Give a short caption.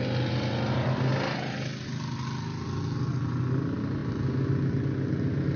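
Car engines revving hard, the pitch climbing and dropping again and again.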